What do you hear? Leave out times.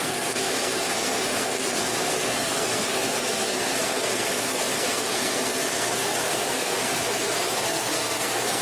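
Mini rice mill machinery running steadily, a continuous mechanical drone with a constant low hum, as milled grain streams from the outlet chute.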